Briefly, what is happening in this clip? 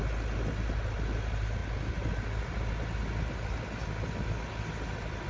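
A sightseeing tram's engine running steadily, heard from on board; its tone steps up and down a few times as it changes speed.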